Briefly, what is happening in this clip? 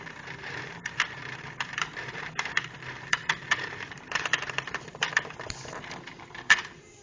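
Hexbug Nano vibrating micro-robots buzzing and clattering in a plastic arena, a dense patter of sharp clicks as they rattle against the plastic walls and each other.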